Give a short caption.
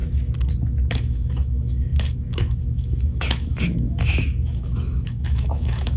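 Trading cards in clear plastic top-loaders and sleeves being handled and stacked: irregular soft plastic clicks and crinkly rustles over a low steady hum.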